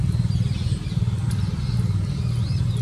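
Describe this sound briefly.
A steady low rumble, with many small birds chirping quickly and high in the background.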